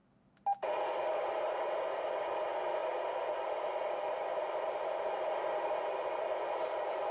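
Radio transceiver gives a short key beep, and its speaker opens straight into steady loud hiss: open-squelch receiver noise on an empty channel.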